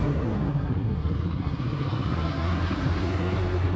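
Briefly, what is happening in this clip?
Motorcycle engine running steadily at cruising speed, with wind rushing over the microphone.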